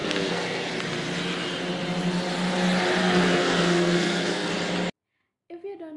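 Road traffic: a car's engine and tyres passing close by. The sound grows to its loudest about two and a half to three and a half seconds in, then cuts off suddenly.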